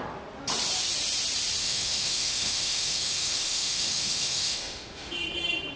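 A loud, steady hiss starts about a second in and cuts off after about four seconds. Near the end comes a short, high-pitched tone.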